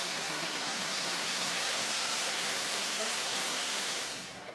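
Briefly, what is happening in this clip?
Sapporo 3300-series streetcar scene.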